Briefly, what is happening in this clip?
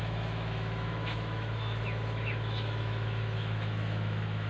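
Steady low mechanical hum, like a motor or engine running, that dips briefly a few times, with a few scattered bird chirps over it.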